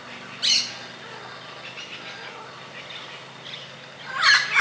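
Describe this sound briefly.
Yellow-naped parrots (Amazona auropalliata) calling: scattered single calls.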